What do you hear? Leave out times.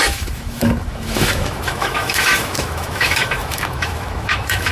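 Manual post driver slamming down on a steel fence post being driven into the ground: a series of sharp metal clanks at uneven intervals.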